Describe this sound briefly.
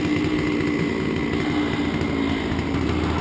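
Modified 99cc MS660-clone chainsaw on an Alaskan-style chainsaw mill.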